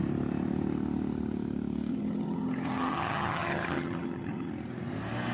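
Several ATV engines running as quad bikes ride past. About two and a half seconds in, one passes close and its engine note rises and then falls.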